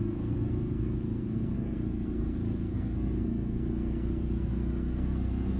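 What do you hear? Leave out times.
ATV engine running steadily at low trail speed, heard from on board the quad, with a few brief knocks from the rough track.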